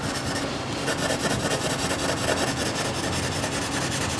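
Soft, worn-down Caran d'Ache Luminance coloured pencil scratching across cold-press watercolour paper in quick, even hatching strokes.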